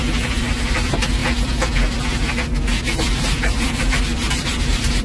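Scrubbing pad worked back and forth over a countertop coated in wet cleanser, a run of irregular scrubbing strokes. A faint steady hum lies underneath.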